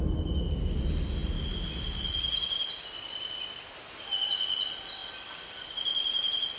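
Crickets trilling in a steady high chorus, with a second, lower trill coming and going every second or so. A deep rumble dies away over the first three seconds.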